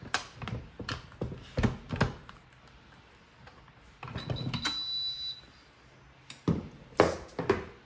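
Kitchen handling noises: a run of sharp knocks and clicks as utensils and dishes are picked up and set down, with a noisy stretch lasting about a second around the middle and three more knocks near the end.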